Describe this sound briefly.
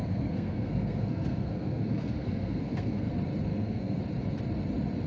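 Steady roar of an airliner cabin on its descent to land: engine and airflow noise, heavy in the low end, with a faint steady hum above it.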